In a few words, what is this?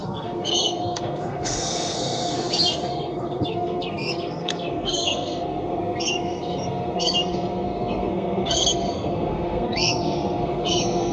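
bird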